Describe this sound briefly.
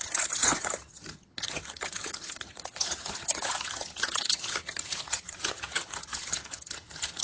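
Thin clear plastic wrapper of a small pack of trading cards crinkling and crackling as fingers pull it open.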